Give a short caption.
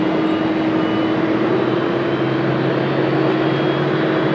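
Boeing 767-300ER jet engines running as the airliner rolls out on the runway after touchdown.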